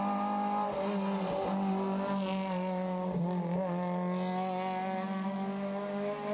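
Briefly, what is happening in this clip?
Rally car engine driven hard, its pitch climbing and dropping repeatedly as it works up through the gears and lifts off between them.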